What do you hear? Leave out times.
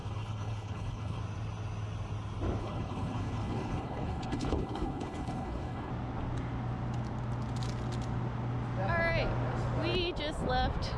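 Steady road traffic noise with a constant low engine hum under it.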